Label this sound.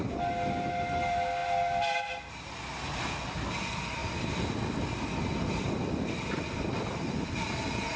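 steam locomotive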